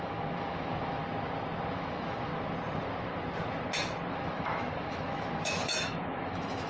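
Steady kitchen hum with a faint held tone in it. From about halfway through, metal cookware and utensils clink sharply four times, two of them in quick succession, and a light fast rattle follows near the end.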